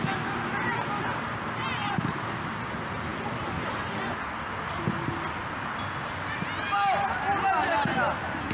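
Shouts and calls from young football players and sideline spectators over a steady outdoor background, with a few short thuds of the ball being kicked. The shouting gets louder and more excited from about six and a half seconds in.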